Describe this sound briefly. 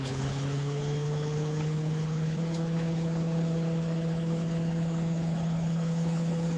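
Engine of a cherry harvesting machine running with a steady drone.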